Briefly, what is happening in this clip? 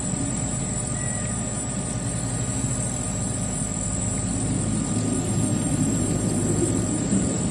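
Steady high-pitched insect chorus.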